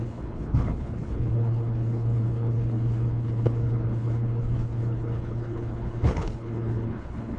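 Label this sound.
car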